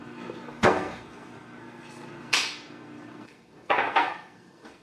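Tableware at a meal: cutlery knocking and clinking against plates and dishes in several separate sharp strikes, two of them close together about three and a half seconds in.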